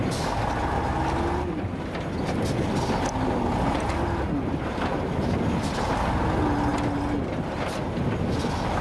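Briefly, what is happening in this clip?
Ural logging truck's YaMZ-238 V8 diesel labouring under heavy load on a snowy uphill.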